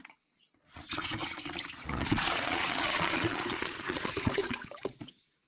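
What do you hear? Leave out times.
Water pouring and splashing in several long spells while a plastic chick waterer is emptied over a bucket.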